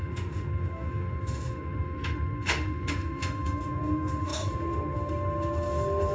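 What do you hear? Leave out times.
Electric passenger train heard from inside the carriage while it accelerates: a steady low rumble of wheels on track under the whine of the traction motors. The whine starts as a few steady tones.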